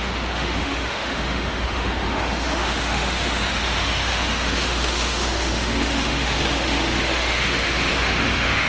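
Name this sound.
model train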